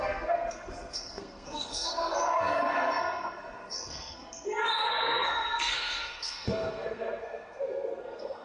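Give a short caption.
A basketball bouncing on a wooden sports-hall floor in irregular thumps as play moves up and down the court, mixed with players' shouts echoing in the hall.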